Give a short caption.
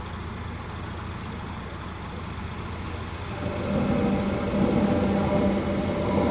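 Narrowboat's diesel engine running steadily with a low hum.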